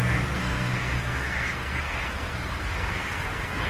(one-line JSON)
{"title": "Troyes, France - Seine river in Troyes", "date": "2017-08-03 09:30:00", "description": "The Seine river flowing in Troyes city is absolutely not pastoral, there's cars everywhere and dense noise pollution. We are only 10 kilometers from Clerey, where the river was a little paradise. It changes fast.", "latitude": "48.30", "longitude": "4.08", "altitude": "105", "timezone": "Europe/Paris"}